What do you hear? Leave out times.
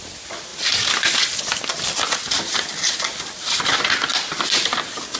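A sheet of paper being unfolded by hand.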